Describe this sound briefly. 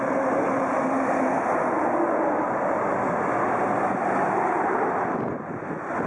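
Jet engines of an ANA Boeing 767 on final approach with landing gear down.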